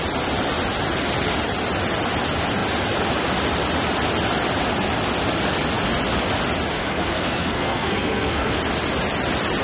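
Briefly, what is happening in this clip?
A waterfall pouring steadily into a pool.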